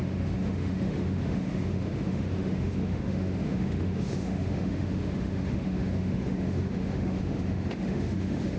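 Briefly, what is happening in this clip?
An engine running steadily with a constant low drone.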